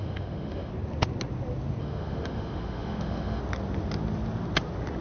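Street background noise: a steady low hum of traffic, with a few sharp clicks scattered through.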